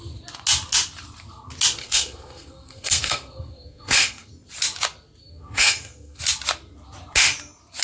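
Red plastic toy pistol being cocked and dry-fired: its slide and trigger give a string of sharp clicks, many in close pairs, about one pair a second.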